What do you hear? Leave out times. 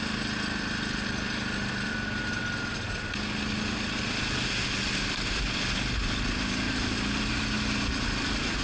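ATV engine running as the quad is ridden along a dirt track, heard from the rider's seat.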